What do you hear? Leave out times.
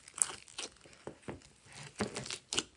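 Hands squeezing, stretching and mixing glossy slime, making irregular wet clicks, pops and crackles.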